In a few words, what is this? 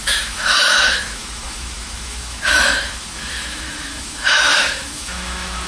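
breathing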